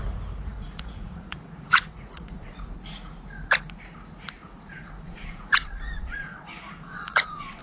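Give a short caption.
Crimson rosellas feeding at a plastic tub of seed: a run of sharp, separate clicks from beaks working the seed and tapping the tub.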